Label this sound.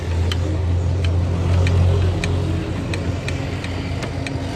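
engine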